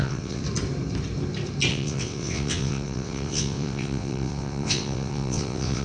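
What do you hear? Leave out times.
Eating sounds of egusi soup with fufu: wet squishing and smacking of chewing, with scattered short clicks and knocks.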